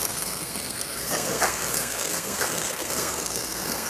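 Garden hose nozzle spraying water onto a rubber RV roof, a steady hiss, rinsing off the roof cleaner.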